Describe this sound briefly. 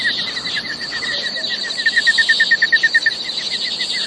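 Outdoor nature ambience.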